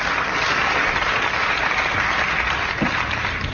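Studio audience applauding, easing off slightly near the end.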